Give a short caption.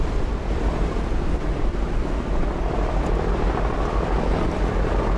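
Strong wind buffeting the microphone in gusts over the wash of the sea.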